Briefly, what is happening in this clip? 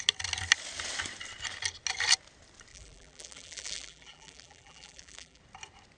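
Footsteps and rustling in dry leaf litter, with scattered sharp clicks and crackles of twigs.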